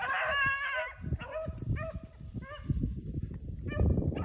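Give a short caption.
Beagles baying on a rabbit's trail.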